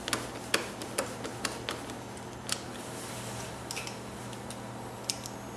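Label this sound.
screwdriver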